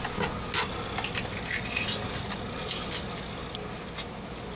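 Scattered light clicks and taps of mini sweet peppers being handled and set down on a plastic cutting board while their seeds and white pith are cleaned out, with a few sharper taps near the end.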